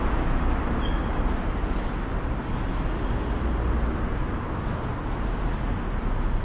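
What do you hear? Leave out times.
Steady road traffic rumble, heard from inside a pedestrian underpass.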